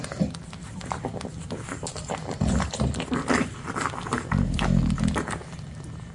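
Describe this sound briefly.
Nano American Bully puppies nursing from their mother: a run of wet suckling and smacking clicks.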